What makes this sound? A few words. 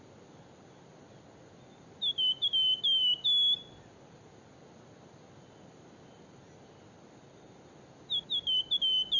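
songbird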